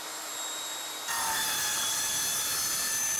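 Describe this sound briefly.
Evolution Rage 5-S table saw motor and blade spinning up to speed and running free.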